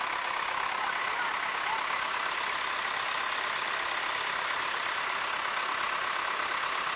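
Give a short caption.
MTZ-80 tractor's four-cylinder diesel engine idling steadily, heard close up at the engine bay.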